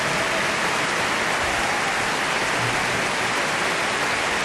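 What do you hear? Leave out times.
Large audience applauding in a concert hall.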